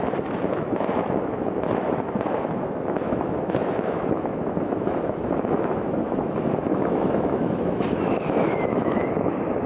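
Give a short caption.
Massed fireworks going off all at once across a wide area: an unbroken din of bangs and crackle from many rockets and firecrackers.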